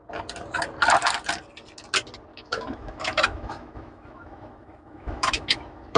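Plastic packaging handled by hand: a thin plastic food tray crinkling, clicking and knocking as cleaned prawns are tipped from it into a plastic bowl, with a sharp knock near the end.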